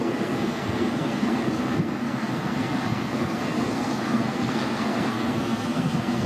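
Steady wind noise buffeting a phone's microphone, over light surf washing in shallow sea water.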